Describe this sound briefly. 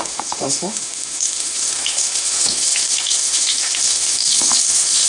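A handful of short knocks as fish fillets are handled in flour on a plate.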